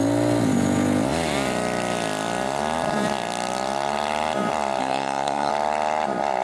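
Two-stroke racing moped engines held at high revs on the start line, then launching with a dip in pitch and accelerating hard, the pitch climbing and dropping sharply three times as they shift up through the gears.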